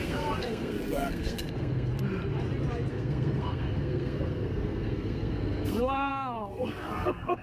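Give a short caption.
Steady low rumble of the Top Thrill Dragster coaster train rolling into the station.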